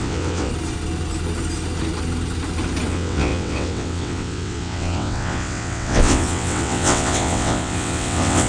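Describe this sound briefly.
Cat hydraulic excavator's diesel engine running with a steady low hum while its bucket works a rock pile, with scattered knocks and clatters of rock.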